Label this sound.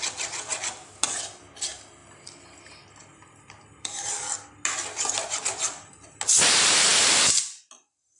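spoon stirring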